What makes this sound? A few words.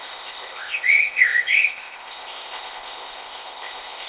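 birds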